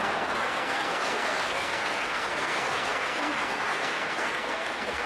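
Studio audience applauding, loud and dense, easing slightly toward the end.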